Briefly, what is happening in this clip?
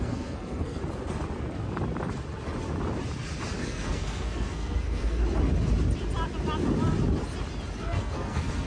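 Passenger train rolling along the track: a steady rumble of wheels on rail that swells and eases, with voices in the background.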